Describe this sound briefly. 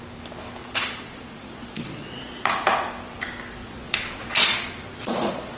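Steel T45 transmission case bolts clinking as they are taken out and set down on a pile of bolts.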